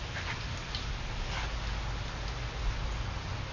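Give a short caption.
Steady rain falling, with scattered drops ticking, over a low steady rumble.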